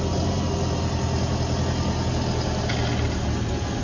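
A vehicle engine running steadily with a low, even hum.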